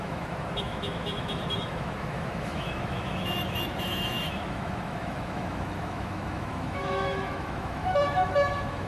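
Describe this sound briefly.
Tractor engines run steadily as a convoy passes, with vehicle horns tooting several times.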